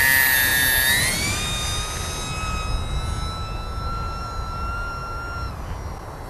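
OMP Hobby S720 foam sport plane's electric motor and propeller whining as the throttle opens for takeoff. The pitch rises quickly, steps up again, then holds steady as the plane climbs away, and drops off about five and a half seconds in.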